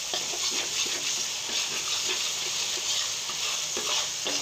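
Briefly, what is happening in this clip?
Curry paste of curry powder, garlic and oil sizzling steadily in a stainless steel pan as a metal spoon stirs and scrapes it around. The paste is being fried until the oil separates out.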